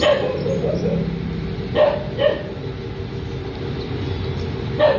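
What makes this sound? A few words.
dog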